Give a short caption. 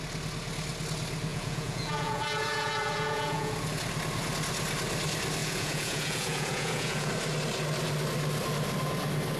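Diesel-electric locomotive-hauled passenger trains passing, engine running steadily under broad rolling noise of wheels on the rails.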